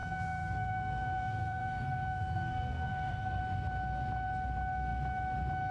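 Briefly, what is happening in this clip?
Level crossing warning alarm sounding one steady, unbroken high tone over a constant low rumble of motorbike engines and an approaching diesel train.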